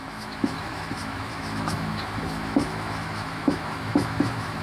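Marker pen writing on a whiteboard: faint strokes with light ticks of the tip touching down on the board, over a low steady hum.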